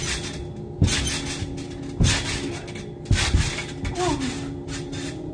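A person bouncing on a trampoline: about five thumps of feet landing on the mat, roughly one a second.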